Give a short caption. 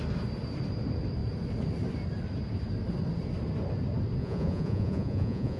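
Intermodal freight train cars rolling past with a steady low rumble. Thin high-pitched wheel squeals ride on top.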